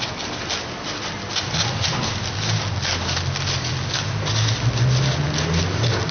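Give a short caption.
Fingers handling a cling-film-wrapped polystyrene block and soft fondant, giving scattered faint clicks and crinkles of the plastic film.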